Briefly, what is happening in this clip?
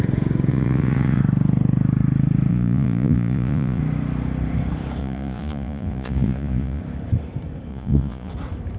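A motor vehicle passing by.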